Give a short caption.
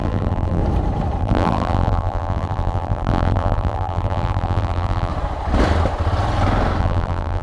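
Yamaha XT660's single-cylinder engine running under way, revved up and eased off again and again.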